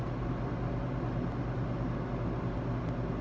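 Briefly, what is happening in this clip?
Steady hum of commercial kitchen equipment and ventilation: an even hiss over a constant low hum, with a few faint light clicks of handling.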